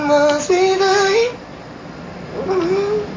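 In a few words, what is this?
singing voice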